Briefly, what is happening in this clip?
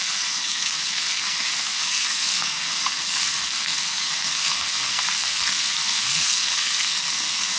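Small fish frying in hot oil in a cooking pot.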